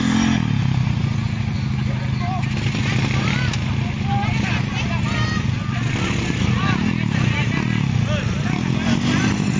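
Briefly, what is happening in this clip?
Dirt-bike engines running and revving up and down as off-road motorcycles ride through, with many spectators talking and calling out over them.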